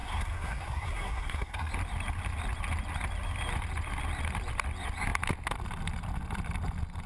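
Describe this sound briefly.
Radio-controlled short course truck heard through its onboard camera as it drives over grass and sand: a loud, steady rumble and rattle with hiss above it.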